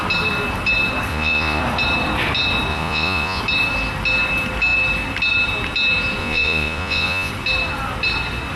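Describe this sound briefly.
The Molli narrow-gauge (900 mm) steam locomotive approaching along street-running track, its sound slowly growing louder, with an evenly repeated ringing throughout. Passers-by chat in the background.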